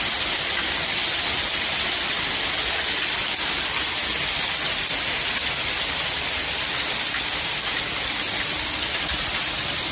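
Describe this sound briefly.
Small hailstones falling onto the lawn, garden beds and paving.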